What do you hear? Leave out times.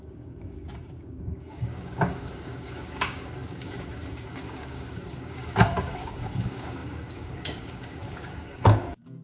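A hand-held citrus press squeezing limes, with a few light clicks.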